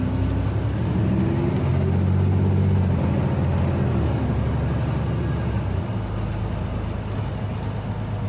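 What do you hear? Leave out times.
Isuzu Erga city bus (QKG-LV234L3) diesel engine and running noise heard from inside the cabin.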